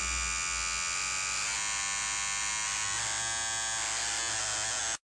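Steady electric buzz with several sustained droning tones, left hanging after the final chord of a loud punk-rock track. It cuts off abruptly near the end into silence.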